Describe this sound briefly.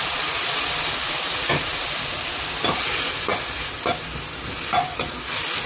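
Mint and coriander leaves with green chillies sizzling in hot oil in a pan, the sizzle easing off slowly, while a metal spoon stirs them with about five short scrapes and clicks against the pan.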